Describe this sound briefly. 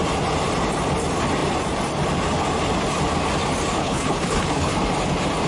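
Passenger express train hauled by an electric locomotive running past at speed.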